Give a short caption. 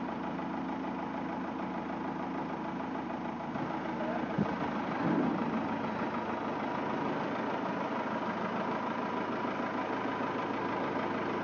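Fiat 550 tractor's three-cylinder diesel engine running steadily at low speed as the tractor moves off slowly.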